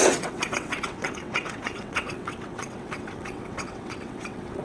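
Close-miked chewing of a spoonful of saury kimchi stew with potato sujebi: a quick, irregular run of small wet mouth clicks, several a second.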